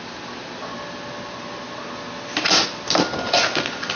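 Tarot cards being handled and shuffled in the hands: three short, crisp bursts of card noise about two and a half seconds in, the first the loudest, after a quiet start.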